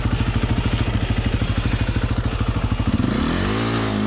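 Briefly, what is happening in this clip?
Enduro motorcycle engine revving up and down in repeated surges as the bike is worked up a rocky trail.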